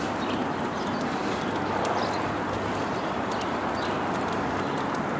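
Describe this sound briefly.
Squirrel cracking and chewing sunflower seeds: quick, irregular small clicks over a steady background hiss, with a few short high bird chirps.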